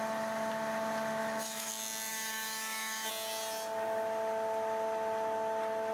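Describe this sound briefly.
Thickness planer running with a steady hum, cutting thin wooden strips in four separate passes.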